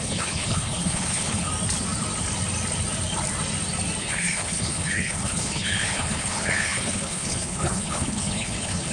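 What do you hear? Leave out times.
Outdoor rural ambience.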